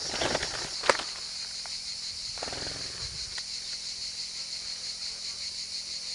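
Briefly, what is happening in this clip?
Cicadas buzzing in a steady, unbroken high drone. Scattered short rustles and a few brief high chirps come and go over it.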